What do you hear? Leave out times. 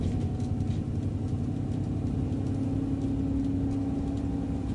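Alexander Dennis Enviro400 diesel double-decker bus heard from inside the passenger saloon, its engine and driveline running steadily under way.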